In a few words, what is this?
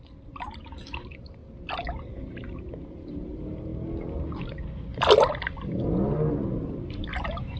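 water splash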